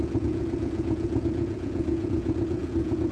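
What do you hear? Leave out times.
Vehicle engine running steadily, with the revs picking up briefly a few times.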